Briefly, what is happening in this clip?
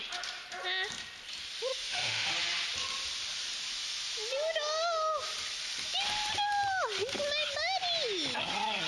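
Dogs at play, giving short yips and barks.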